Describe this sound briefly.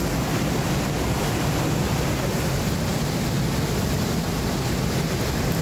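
Steady rushing roar of a nearby waterfall, an even noise of falling water heaviest in the low rumble, with no breaks.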